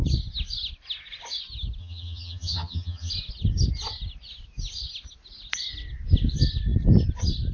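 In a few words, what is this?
rooster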